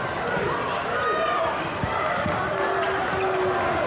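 Live basketball game sound in an arena: crowd noise with a ball bouncing on the hardwood court, two sharp knocks about two and two and a half seconds in.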